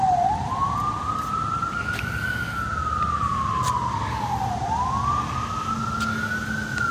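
Emergency vehicle siren on a slow wail: a single tone rising and falling over and over, each full rise and fall taking about four and a half seconds.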